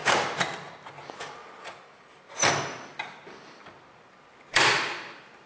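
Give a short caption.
Scattered plastic and metal clicks, knocks and scrapes of hands working inside a Dell desktop computer case as cables are handled and a hard drive in its plastic caddy is fitted into the drive bay.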